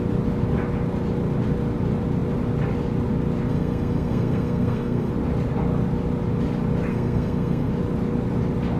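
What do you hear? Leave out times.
Front-loading clothes dryer running with a load of laundry tumbling in the drum: a steady low rumble with an even hum. Light taps and clicks come scattered through it.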